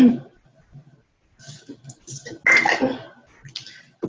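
A woman's brief vocal sound a little past halfway, between a few faint clicks.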